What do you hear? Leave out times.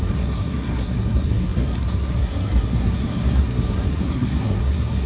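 Steady cabin noise inside an Embraer E-Jet airliner: a low engine and airflow rumble with a few faint, steady tones running through it.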